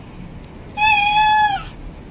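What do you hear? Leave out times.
Female cat in heat calling.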